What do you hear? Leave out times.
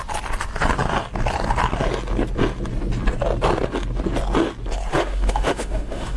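Close-miked crunching and chewing of soft, crunchy shaved ice, a dense run of rapid crunches under a steady low hum.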